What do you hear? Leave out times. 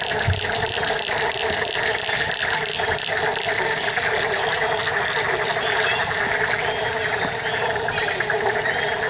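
Dense chorus of frogs calling.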